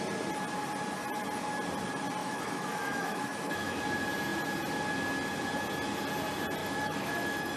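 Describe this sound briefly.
Steady jet turbine whine over an even rushing noise from a large military transport aircraft, holding two constant high tones with no change in pitch.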